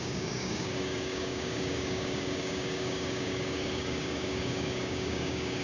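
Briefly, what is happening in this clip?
CNC router spindle running steadily with a constant whine while a V-bit engraves small lettering into a wooden workpiece.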